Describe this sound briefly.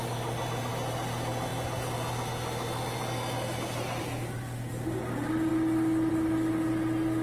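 Cincinnati Milacron gantry CNC mill running under power: a steady low machine hum throughout.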